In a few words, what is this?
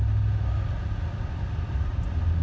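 car interior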